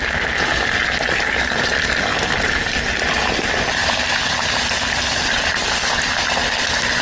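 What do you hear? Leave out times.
Chicken pieces frying in hot fat in a cast iron pot.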